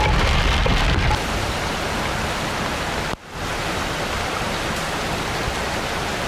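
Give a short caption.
Heavy rain and running floodwater, a steady hiss without pitch.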